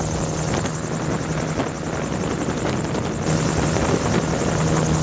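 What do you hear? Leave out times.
MT-03 gyrocopter heard on board in flight.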